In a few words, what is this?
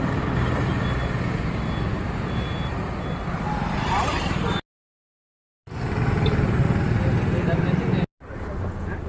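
traffic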